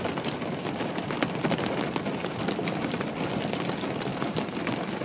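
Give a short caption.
Soft, steady rain pattering on a window, with scattered small crackles from a wood fire.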